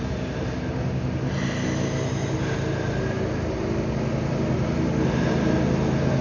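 Slow, deep breaths, about two long breaths several seconds apart, from people sitting in an ice bath, over a steady low mechanical hum.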